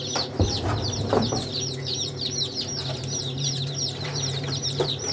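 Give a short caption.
A crowd of newly hatched chicks peeping nonstop, many quick high chirps overlapping, over a steady low hum.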